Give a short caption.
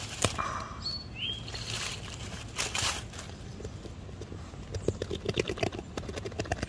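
Beaver gnawing a twig held in its front paws: a rapid, steady run of small crunching bites.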